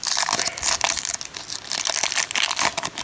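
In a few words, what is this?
foil wrapper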